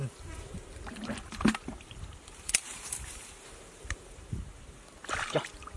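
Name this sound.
water splashing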